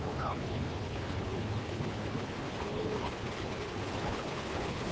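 Steady outdoor background noise with a few faint, short animal-like calls, one rising near the start and one arching about three seconds in.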